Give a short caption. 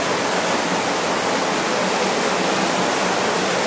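Water dripping and trickling off the moss-covered rock walls of a narrow canyon into a shallow pool: a constant, even, rain-like hiss.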